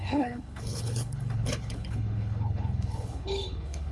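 A strong low rumble like a running motor vehicle, swelling about a second in, with a short hummed voice sound at the start.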